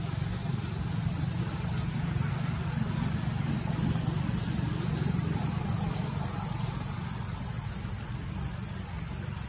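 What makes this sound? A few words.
engine rumble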